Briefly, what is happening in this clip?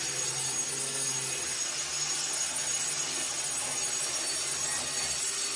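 A hand grinder working over a granite countertop, its dust drawn off through a vacuum hose: a steady grinding noise with a constant motor hum. It is scuffing the polished sheen off the stone so an epoxy primer will bond to it.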